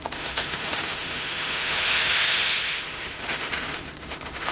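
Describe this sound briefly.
Parchment baking paper crinkling as it is lifted and folded to tip roasted cocoa nibs off a metal baking tray.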